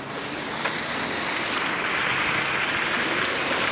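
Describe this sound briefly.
A car circling close by on a snow-covered parking lot, its tyres hissing through the snow.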